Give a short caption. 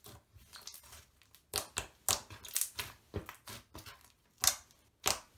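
Several slimes being kneaded, folded and pressed together by hand, giving irregular sharp clicks and pops.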